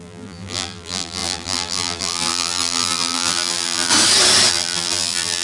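Cordless drill with a 1/4-inch bit boring a vent hole through a thin plastic purple martin gourd: a few short bursts as the bit starts into the plastic, then the drill runs steadily for about four seconds as it cuts through.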